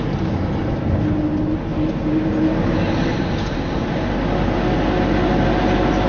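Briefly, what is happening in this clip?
Steady rumble of a moving vehicle.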